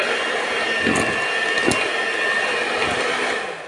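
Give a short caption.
Electric hand mixer running steadily at speed, its beaters whipping cake batter of butter and eggs in a stainless steel bowl, with a few knocks as the beaters hit the bowl.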